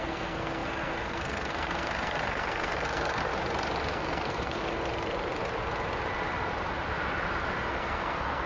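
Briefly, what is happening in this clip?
Boeing 747-400's four jet engines running at low power as the aircraft taxis: a steady rush with a faint high whine.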